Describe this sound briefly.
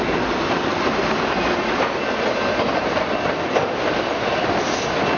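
Norfolk Southern freight train passing close by.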